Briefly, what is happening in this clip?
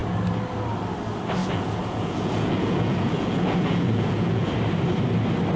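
Tokyu Toyoko Line electric commuter train running, heard from inside the rear cab: a steady rumble and hum with scattered clicks from the wheels on the track.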